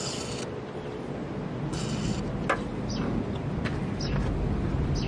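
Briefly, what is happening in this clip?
Aerosol cleaner sprayed through a thin extension straw into a dirty throttle body.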